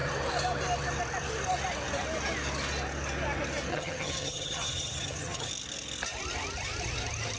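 Carnival parade crowd chatter over the steady hum of a vehicle engine, with a long wavering note that fades out about five and a half seconds in.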